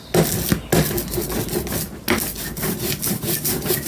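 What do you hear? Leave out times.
Hand brayer rolled back and forth over an aluminium-foil litho plate loaded with tacky oil-based ink, making a continuous sticky, crackling rub.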